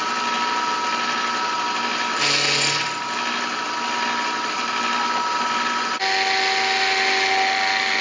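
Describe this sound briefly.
Bridgeport milling machine cutting a steel plate with an end mill: a steady spindle whine over the hiss of the cut.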